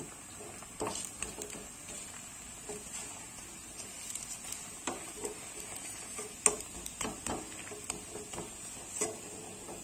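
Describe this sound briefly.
Spatula tapping and scraping on a tawa as a flatbread is pressed and turned while it fries in a little oil, over a faint sizzle. A handful of scattered knocks.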